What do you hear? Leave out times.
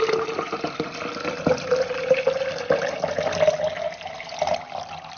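Water poured in a steady stream from a pitcher into an insulated metal tumbler, the tone of the filling rising slowly as the tumbler fills.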